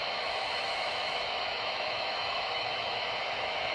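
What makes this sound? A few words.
CB radio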